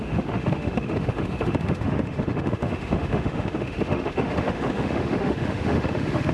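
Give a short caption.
BSA WM20 single-cylinder side-valve motorcycle engine running steadily at road speed, heard from the rider's seat, with wind noise on the microphone.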